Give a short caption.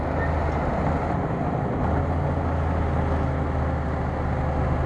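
Bulldozer's diesel engine running steadily.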